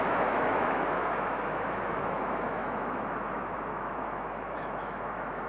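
Jet noise from a four-engined Boeing KC-135 Stratotanker on final approach with its gear down, a steady rush that fades as the aircraft moves away toward the runway.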